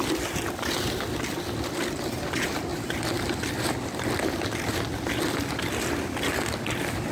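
Outdoor street ambience picked up by a phone carried while walking: a steady low hum with a wash of wind and distant traffic noise, and a few light scuffs.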